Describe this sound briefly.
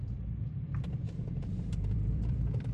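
Low, steady road and engine rumble heard inside a moving car's cabin, with a few light clicks and rattles.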